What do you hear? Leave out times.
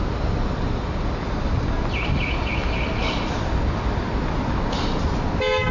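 Steady street traffic noise with vehicle horns.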